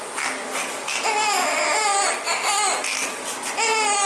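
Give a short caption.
Young infant crying.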